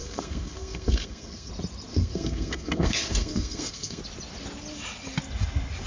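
Handling noise from a handheld camera moving inside a car: an uneven low rumble and scattered knocks, with one sharp click about three seconds in. Faint high chirps sound in the background.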